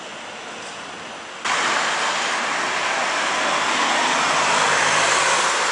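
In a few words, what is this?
rushing noise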